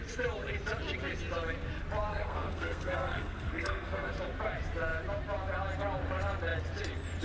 moto two free practice three ... copse corner ... dpa 4060s to MixPre3 ...
28 August 2021, 10:55